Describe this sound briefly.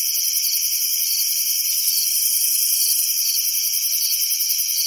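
A chorus of crickets chirping: several high-pitched trills layered at different pitches, pulsing fast and evenly.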